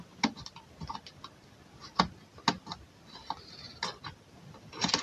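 Irregular small clicks and scrapes of an iFixit driver's tip working under a 2032 coin cell in its motherboard holder, twisting to pry the CMOS battery loose. There is a denser run of scratchy clicks about four and a half seconds in.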